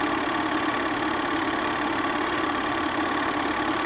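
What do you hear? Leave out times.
Film projector running: a steady mechanical whir with a constant hum and hiss that never changes.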